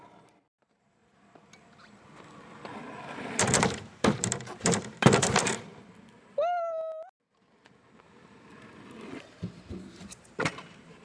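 Stunt scooter wheels rolling on asphalt and building up, then a cluster of loud clattering knocks as the scooter hits the wooden ramp and lands. A short rising high-pitched tone follows, then more rolling and one sharp knock near the end as the scooter meets a wooden box.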